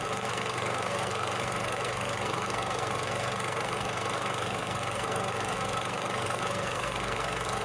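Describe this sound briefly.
A small motor running steadily: an even hum with a constant high whine over a low drone, unchanging throughout.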